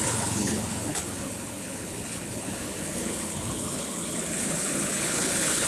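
Bajaj Pulsar RS200 motorcycle engine idling steadily, with a single sharp click about a second in; the sound swells toward the end.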